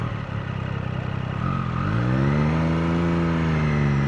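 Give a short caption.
Triumph Street Triple 765 RS's inline three-cylinder engine, heard from the rider's seat.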